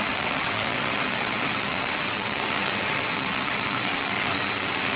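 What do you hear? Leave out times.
Snack food production line machinery running: a loud, steady roar with a constant high-pitched whine.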